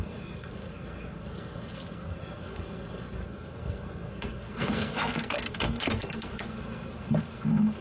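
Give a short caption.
A honey bee colony's steady buzzing hum close to the microphone.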